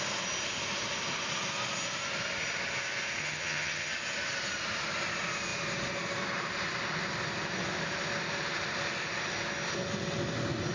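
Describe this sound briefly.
The twin General Electric TF34 turbofan engines of an A-10 Thunderbolt II running on the ground: a steady jet rush with a high turbine whine.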